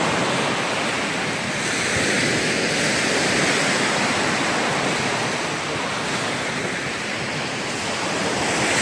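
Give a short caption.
Small sea waves breaking on a sandy beach.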